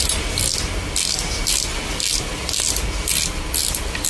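Spinning fishing reel being cranked by hand, its gears and rotor giving a short rasp about twice a second.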